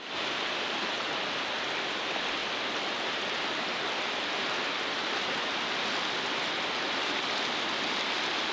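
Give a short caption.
Water of the Yadkin River rushing steadily over shallow rocky rapids, a constant even hiss.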